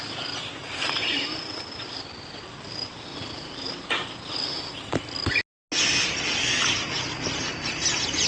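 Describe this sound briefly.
Orchard ambience: a steady high insect trill with bird chirps now and then.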